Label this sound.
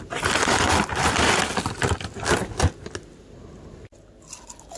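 snack bag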